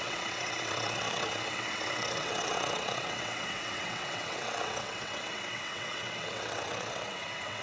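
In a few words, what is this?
hand mixer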